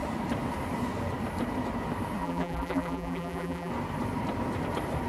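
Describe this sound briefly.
O scale model goods wagons rolling along the track, with light, irregular clicks of the wheels over the rail joints over a steady hum.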